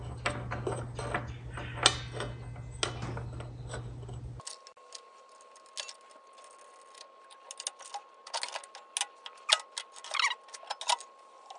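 Light metallic clicks and taps from fitting a carbide-tipped metal-cutting blade on a miter saw: the arbor bolt being tightened and the blade guard handled. A steady low hum underneath cuts off suddenly about four and a half seconds in.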